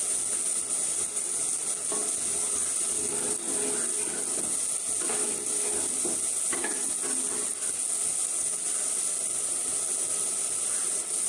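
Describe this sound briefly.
Curries cooking in clay pots on a gas stove: a steady sizzling hiss, with a few clinks of a steel spoon against the pots.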